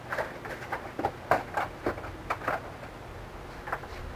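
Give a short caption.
Cardboard shoeboxes being handled and stacked into a tower: irregular light knocks, taps and scrapes of card on card.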